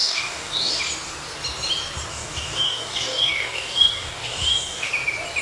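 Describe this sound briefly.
Several songbirds singing at once, a dense chorus of quick chirps and trills.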